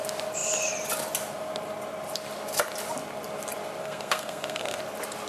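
Food preparation: a few sharp knife taps on a wooden chopping board while coriander is cut, and a spoon stirring thick creamed sweetcorn in a steel pan, over a steady hum.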